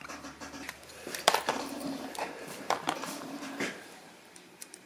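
Clicks and taps of small metal parts as a small-engine carburetor is handled and its anti-backfire device is taken off by hand. The sharpest clicks come about one and a half, three and four seconds in.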